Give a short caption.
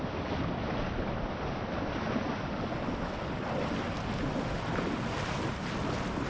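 Breaking surf and foaming seawater washing around in the shallows, with wind rumbling on the microphone.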